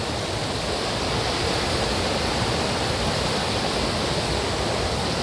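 Clear mountain stream rushing over rocks and small cascades: a steady, even wash of white-water noise.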